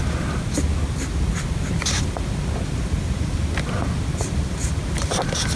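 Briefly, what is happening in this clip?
Fountain pen nib scratching faintly across card in short hatching strokes.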